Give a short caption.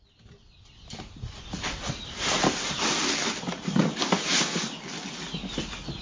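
Baby chicks peeping in a brooder, many short falling chirps overlapping.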